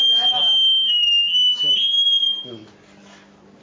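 A loud, high-pitched steady tone that wavers slightly in pitch, sounding over speech and cutting off about three seconds in.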